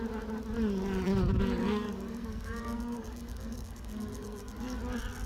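Honeybees buzzing in flight at the entrance of a small nucleus hive. The buzz dips and rises in pitch and is loudest about a second in, as a bee passes close.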